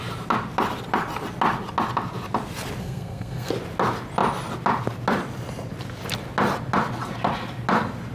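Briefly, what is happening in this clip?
Chalk tapping and scraping on a blackboard as equations are written.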